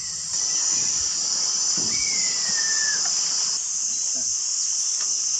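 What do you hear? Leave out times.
Steady high-pitched insect chorus of crickets or katydids.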